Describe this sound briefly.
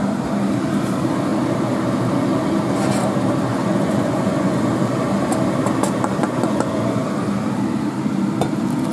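A steady low hum throughout, with a few clinks and scrapes of a spatula against a stainless-steel saucepan and a glass dish as thick dhal curry is poured out.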